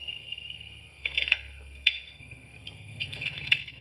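A few light metal clinks and knocks of cookware being handled, coming in small clusters, over a faint steady hum.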